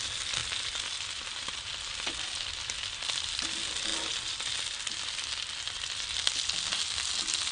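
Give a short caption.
Lamb chops and green beans sizzling on a gas barbecue's flat hotplate: a steady frying hiss, with a few light clicks and scrapes of metal tongs.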